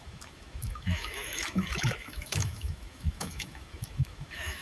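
Water sloshing against the hull of a small outrigger boat, with a few sharp clicks scattered through it while a fish is reeled in on a jigging rod.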